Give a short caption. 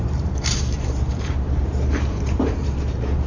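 Close-miked chewing of a strawberry French Pie, a flaky puff-pastry biscuit with jam.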